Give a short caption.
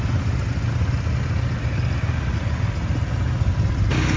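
ATV (quad bike) engine running steadily.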